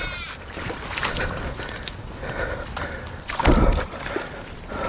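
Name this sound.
fishing reel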